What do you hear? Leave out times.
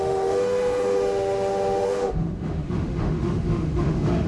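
The chime steam whistle of Virginia & Truckee #29, a 1916 Baldwin steam locomotive, heard from inside the cab in four blasts: long, long, short, long. This is the signal for a road crossing. The locomotive's steady hiss and rumble carries on underneath and continues after the last blast.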